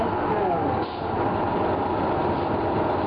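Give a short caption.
1997 Orion V transit bus with its Detroit Diesel Series 50 diesel engine running, a steady dense noise.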